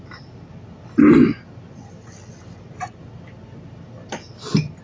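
Eating sounds at a table: a short, loud mouth or throat noise about a second in, then a few light clicks of forks against dishes and another brief mouth noise near the end.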